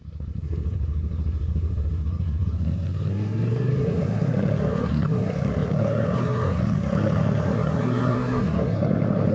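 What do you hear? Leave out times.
Yamaha MT-07 parallel-twin engine through a Mivv Delta Race aftermarket exhaust, accelerating hard.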